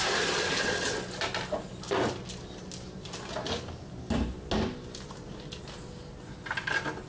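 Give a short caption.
Water splashing over a person taking an outdoor shower.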